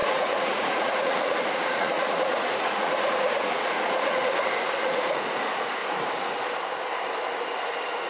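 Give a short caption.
Electric train running past on the tracks.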